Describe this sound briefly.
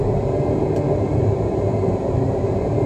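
Caterpillar 120M motor grader's diesel engine running steadily at rest, a low rumble heard from the operator's cab. A few brief knocks sound over it.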